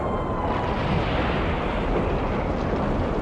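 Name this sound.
explosions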